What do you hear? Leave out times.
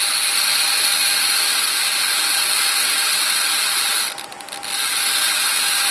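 Geiger counter clicking at a very high rate from a Soviet SI-8B pancake Geiger-Müller tube exposed to a strong strontium-90 beta check source, the clicks running together into a dense, steady crackle.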